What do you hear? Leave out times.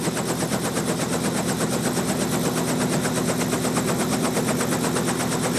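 Robinson R44 Raven helicopter running on the ground with its two-blade main rotor turning.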